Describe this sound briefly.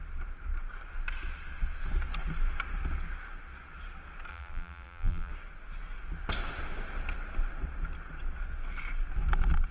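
Ice hockey heard from a helmet-mounted action camera: a steady low rumble of wind and movement on the microphone, skates scraping on the ice, and a few sharp clacks of sticks and puck.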